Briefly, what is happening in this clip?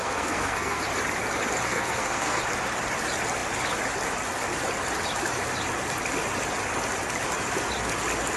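Muddy floodwater rushing down a village street after a cloudburst: a steady rushing of fast-flowing water.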